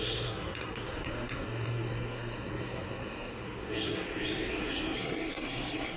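A few light clicks, then the soundtrack of a 4K nature video starting through an old CRT TV's speaker, with repeated high, bird-like chirps several times a second, growing louder toward the end.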